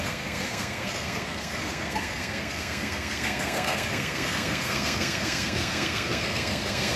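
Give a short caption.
Freight train of boxcars and gondolas rolling past at close range.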